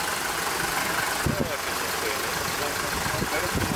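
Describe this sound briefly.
Vehicle engines idling steadily, with indistinct voices.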